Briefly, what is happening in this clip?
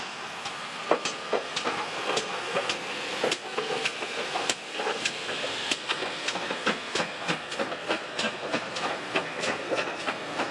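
Steam locomotive, an ex-GWR Hall class 4-6-0, working a passenger train towards the listener, its rhythmic exhaust beats and wheel clatter growing louder.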